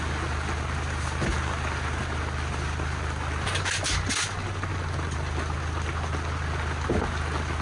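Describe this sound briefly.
Camping gear being handled and set down on the tent floor: a few sharp knocks and clacks.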